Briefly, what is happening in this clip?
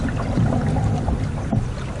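Kayak on a lake picked up by a GoPro on the bow.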